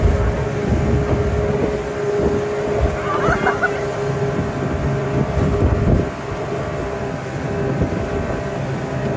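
Yamaha 200 hp outboard motor running a speedboat at high speed with a steady whine, over the rush of the wake and gusting wind on the microphone.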